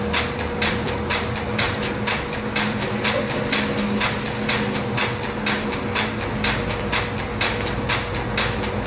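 Joseph Newman's energy machine running off solar panels, its large disc rotor spinning: an even clicking about twice a second over a steady hum.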